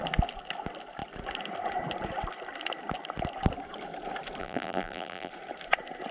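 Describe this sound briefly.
Underwater sound recorded by a camera below the surface on a coral reef: a steady muffled wash of moving water with a dense, fine crackling, and a few dull thumps.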